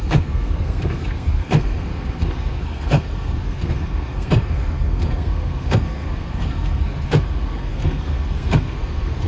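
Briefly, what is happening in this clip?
Car windshield wipers sweeping a snowy windshield.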